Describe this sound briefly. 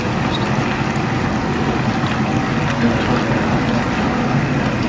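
Sn3 model freight train rolling past, its metal wheels making a steady rumble on the track, with a few faint clicks.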